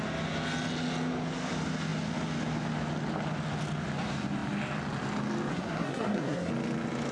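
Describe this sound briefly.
A pack of vintage race cars on warm-up laps, several engines running at once and passing close by, their pitch rising and falling as the cars go past.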